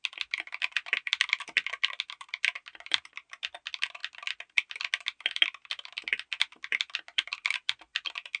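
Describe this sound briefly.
Mechanical keyboard with Akko V3 Cream Blue Pro tactile switches on an FR4 plate in an aluminium case, fitted with SA-profile ABS keycaps, being typed on quickly.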